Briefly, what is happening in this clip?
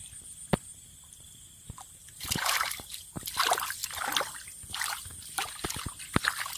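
Hands sloshing and groping in shallow muddy water, splashing and squelching through the mud.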